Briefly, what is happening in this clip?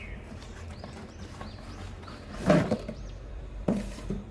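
Hands handling a cardboard toy box and a plastic dancing figure: scattered clicks, taps and rustles.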